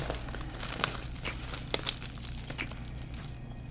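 Plastic bubble wrap crinkling and crackling as it is handled and unwrapped, with a few sharper crackles about one and two seconds in. A low steady hum runs underneath.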